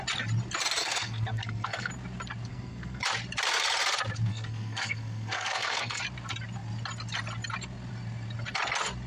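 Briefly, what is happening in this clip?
Hydraulic rock hammer on a Bobcat 331 mini excavator breaking up a concrete slab, with the machine's engine running steadily underneath.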